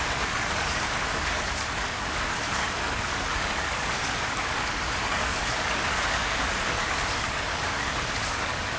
Medium heavy rain
ambiance, ambience, ambient, atmo, atmos, atmosphere, background, background-sound, field-recording, rain, soundscape, weather